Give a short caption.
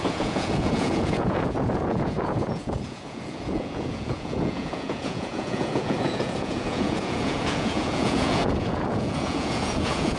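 Freight train's container flatcars rolling past, a steady loud rumble with the wheels clicking over rail joints.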